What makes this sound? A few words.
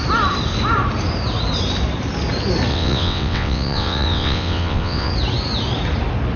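crow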